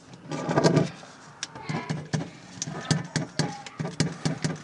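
Pen scratching on paper in many quick, short strokes as someone draws, with a brief muffled voice about a second in.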